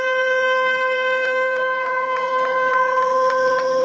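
Handheld canned air horn giving one long, steady blast, sounding the start of a race.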